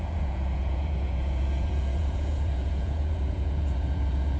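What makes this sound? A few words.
motor grader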